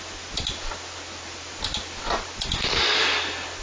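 Computer mouse clicking, about six short, sharp clicks spread over a few seconds, with a faint steady low hum underneath.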